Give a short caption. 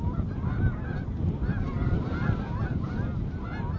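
A large flock of Canada geese honking and calling continuously, many overlapping voices, as the birds circle low and set down into the decoys. Wind rumbles on the microphone underneath.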